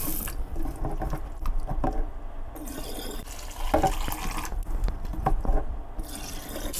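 Tap water running and splashing into a stainless steel bowl as raw chicken feet are rinsed by hand, then water pouring off as the bowl is tipped to drain near the end.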